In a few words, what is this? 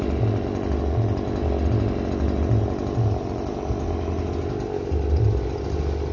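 chainsaw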